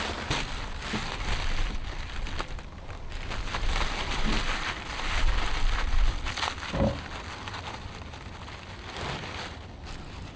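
Honeycomb kraft-paper packing wrap and tissue paper being pulled apart and crumpled by hand: irregular crinkling and tearing, dying down to a softer rustle in the last few seconds.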